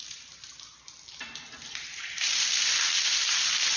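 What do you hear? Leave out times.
Backed-up sewage water bursting out of an opened overhead cast iron drain pipe, held back by a main sewer blockage.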